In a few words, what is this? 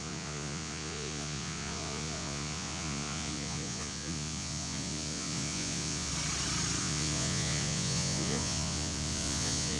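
vehicle engine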